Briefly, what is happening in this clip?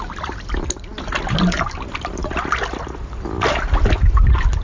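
Pool water splashing and sloshing as a person moves and dabbles in a swimming pool, coming in irregular surges with quieter moments between.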